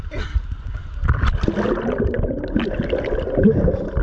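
River water gurgling and bubbling around a camera as it goes under the surface. The sound turns louder and bubbly about a second in.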